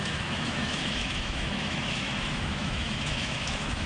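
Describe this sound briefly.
Farm machinery running steadily at work: a Claas Jaguar forage harvester chopping grass and tractors working close by. A Massey Ferguson tractor with a rotary rake passes near the camera.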